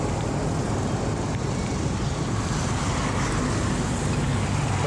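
Steady wind rush on the microphone and road noise from riding a motorbike along a highway, with the engine running low underneath.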